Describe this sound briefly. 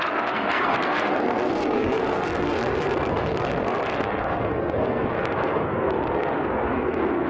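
F/A-18F Super Hornet jet engines roaring during a demonstration pass. The sound is loud and continuous throughout, and its pitch slides slowly downward as the jet moves past and away.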